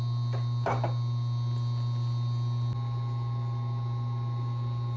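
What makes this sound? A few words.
kitchen utensils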